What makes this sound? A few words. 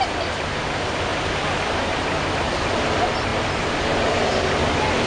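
road traffic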